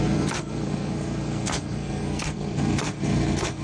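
Portable air compressor running steadily while a pneumatic framing nailer fires five sharp shots into the wooden stair handrail, the last three about every half second.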